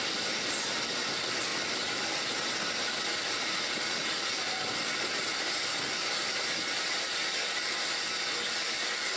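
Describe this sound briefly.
Steam-hauled passenger train running along the line, heard from an open carriage window: a steady rush of wheels on rail and passing air with no break or change.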